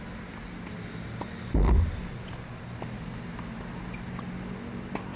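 Tennis balls struck with racquets, a faint crisp pock about every second and a half, over a steady low hum of road traffic. About one and a half seconds in comes one loud, short low thump.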